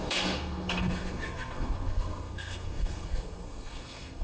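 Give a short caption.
Metal spatula scraping and knocking against a large iron wok as fried rice is stirred fast over a high gas flame, with the rice sizzling. Irregular clanks and scrapes.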